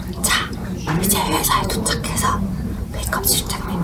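A woman speaking softly, close to a whisper.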